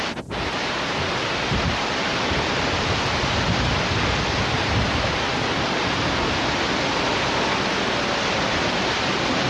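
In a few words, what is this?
hiss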